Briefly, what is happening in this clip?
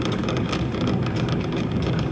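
Diesel railbus running along a branch line, heard from the driver's cab: a steady, even rumble and rattle of engine and wheels on the track.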